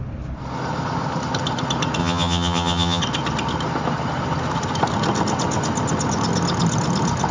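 Metal lathe running and turning the welded journal of a generator crankshaft, the cutting tool working the uneven weld build-up. It starts about half a second in as a steady machine hum with a rapid, regular ticking, loudest between about one and a half and three seconds in.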